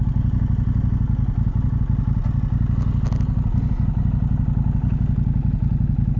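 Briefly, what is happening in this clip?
KTM 790 Adventure R's parallel-twin engine running steadily, with a few light clicks over it.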